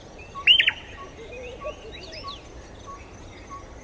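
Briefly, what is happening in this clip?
Birds calling in dry bush.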